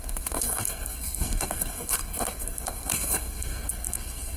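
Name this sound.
LED candles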